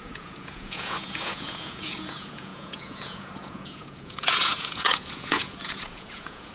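Dry firewood twigs snapping: a rustling crackle about four seconds in, then two sharp cracks half a second apart.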